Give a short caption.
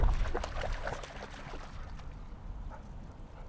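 A dog splashing through a shallow river, water sloshing and slapping irregularly as it moves.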